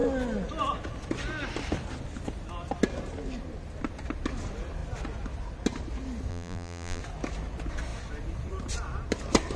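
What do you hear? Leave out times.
Tennis ambience at an outdoor clay-court club: scattered single knocks of tennis balls being struck or bouncing, with faint distant voices between them.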